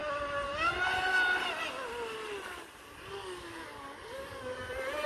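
Radio-controlled speedboat's Lehner 3040-10 brushless electric motor, on a 10S battery, whining as the boat runs flat out across the water. The pitch rises about half a second in, slides down to a dip near the middle and climbs again toward the end as the throttle changes.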